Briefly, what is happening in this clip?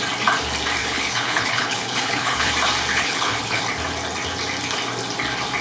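Hot oil sizzling and crackling from freshly deep-fried karaage chicken.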